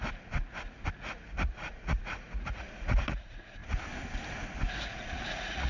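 Hoofbeats of a horse cantering on grass, about two strides a second, with wind noise on the microphone. The beat breaks off briefly a little past halfway, then resumes more faintly under a steadier wind hiss.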